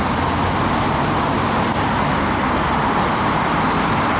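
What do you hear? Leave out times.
Steady road traffic noise from cars moving through a city intersection: engine hum and tyre noise on the road surface.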